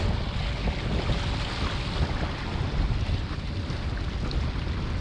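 Wind buffeting the microphone and water rushing along the hull of an inflatable boat under way on a choppy sea, with a faint steady motor hum underneath.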